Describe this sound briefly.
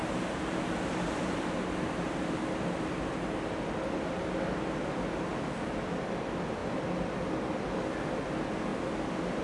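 Ships' engines under way, a steady drone with a constant low hum, over the rushing wash of propeller-churned water.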